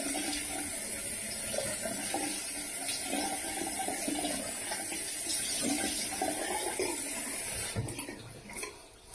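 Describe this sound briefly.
Bathroom sink tap running, with water splashing irregularly as it is rinsed over the face after a shave.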